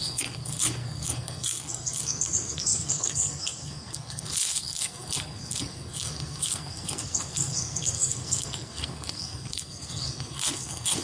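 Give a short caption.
Close-up mouth sounds of eating: crunching and chewing of kerupuk kulit skin crackers and rice with greens, made up of many short sharp crunches. Behind them run a steady high insect drone and repeated high chirps from birds or insects.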